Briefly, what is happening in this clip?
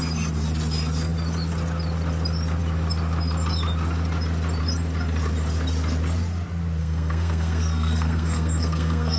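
Bulldozer's diesel engine running under load, its pitch dipping and recovering as the load changes.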